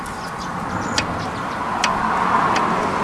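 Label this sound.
background noise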